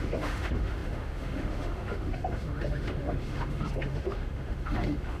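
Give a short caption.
Water and wind around a boat, a steady low rumble, with scattered small knocks and clicks throughout.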